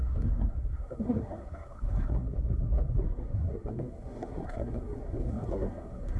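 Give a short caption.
Wind buffeting the camera microphone aboard a small drifting boat at sea, a heavy, uneven rumble.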